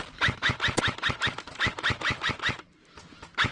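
Airsoft M4 rifle firing rapid shots, about seven a second, as two strings of sharp clicks with a short break near the end.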